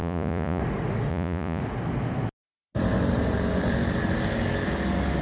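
Steady low rumble of wind and handling noise on a body-worn camera carried while running. It is broken just under two and a half seconds in by about half a second of dead silence at an edit cut, and then resumes.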